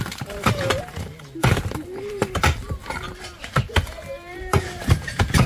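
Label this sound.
knocking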